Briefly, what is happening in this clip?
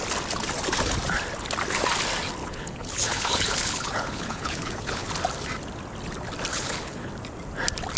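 Rushing wind on the microphone over sea water splashing and sloshing, with bursts of louder splashing, as a big reef fish is fought by hand in shallow water after the rod has snapped.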